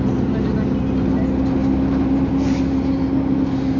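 City bus engine running with a steady low hum and road noise, heard from inside the moving bus.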